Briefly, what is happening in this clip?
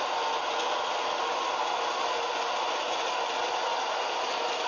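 Komo Fidibus electric stone mill running steadily as its millstones grind wheat into flour.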